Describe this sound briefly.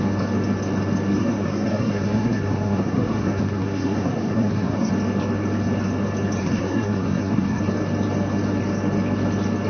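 Reef aquarium pumps and circulating water: a steady low hum with water running and trickling, unchanging.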